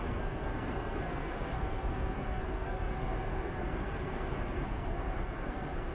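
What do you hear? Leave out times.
Electric bike ridden flat out at about 30 to 34 mph: a steady motor whine over heavy wind rush on the microphone and tyre noise from the road.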